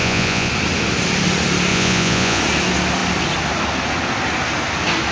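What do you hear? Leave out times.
Road traffic passing close by.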